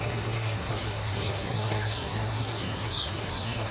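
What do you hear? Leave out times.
Small birds chirping in trees, short falling chirps in quick runs repeating throughout, over a steady outdoor hiss.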